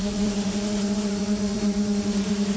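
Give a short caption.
Electric motors and propellers of a multirotor drone in flight, heard close from a camera mounted on the aircraft.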